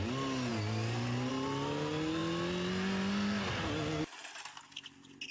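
Motorcycle engine accelerating: its pitch dips briefly, then rises steadily for about three seconds, then drops and cuts off abruptly a little past the middle. Quieter street background follows.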